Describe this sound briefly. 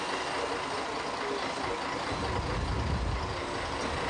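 A heavy vehicle engine running steadily under voices talking.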